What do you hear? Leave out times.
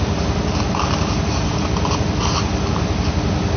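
Paper being folded and creased by hand: scattered soft crinkles and clicks over a steady low background hum.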